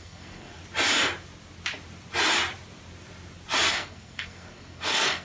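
A man breathing out forcefully through the mouth in even puffs, four in all, about one every 1.3 seconds, with short quick breaths in between. Each breath out comes as a knee is drawn in during a Pilates single-leg stretch, with a brief breath in at the switch of legs.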